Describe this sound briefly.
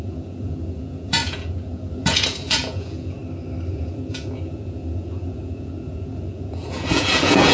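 Popcorn kernels popping now and then in a covered pan with a glass lid, the popping only just getting going: about eight single sharp pops.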